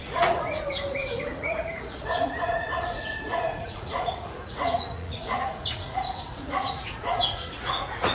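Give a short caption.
Birds chirping in short, repeated calls, with a few sharp clicks and rustles from leafy branches being handled.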